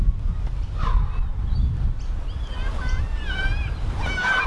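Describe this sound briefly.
Wind buffeting the microphone: a loud, unsteady low rumble that runs on without a break.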